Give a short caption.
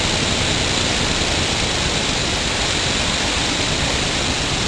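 Homemade brass elbow engine running fast on compressed air: a steady, loud rushing hiss of air through its cylinders and ports.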